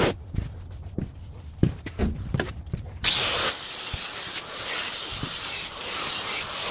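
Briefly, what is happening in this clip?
Electric angle grinder with a disc grinding across a flat A36 steel plate, a steady hissing, scraping whine as it takes the mill scale off the bare metal.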